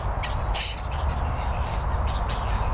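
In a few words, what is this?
guineafowl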